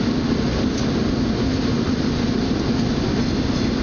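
SEPTA Route 10 trolley car running on its rails: a steady, loud rumble of wheels and motors with a constant low hum.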